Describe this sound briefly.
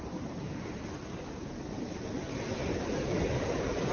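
Surf breaking and washing up a sandy beach, with wind buffeting the microphone.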